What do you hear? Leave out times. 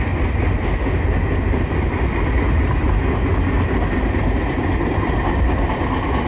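Canadian Pacific coal train rolling past: its long string of coal cars gives a steady low rumble with wheel clatter.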